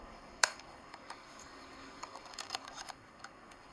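Plastic SD card door on a Canon DSLR's grip clicking open, one sharp click about half a second in, followed by a run of lighter clicks and taps as fingers handle the door and card slot.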